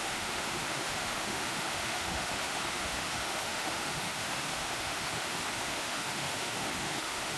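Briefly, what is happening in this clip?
Waterfall spilling down a mossy rock face and splashing at its base: a steady, close rush of falling water, even throughout.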